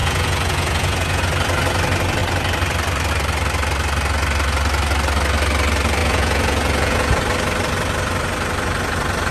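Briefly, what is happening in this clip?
Isuzu Elf dump truck's 3.7 L diesel engine idling with the hydraulic dump hoist engaged, raising the dump bed.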